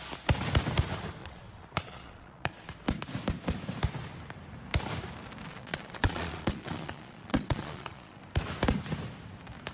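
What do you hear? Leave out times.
Fireworks display.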